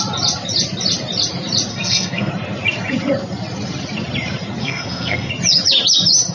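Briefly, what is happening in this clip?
Small birds chirping: runs of rapid, short high chirps that come and go.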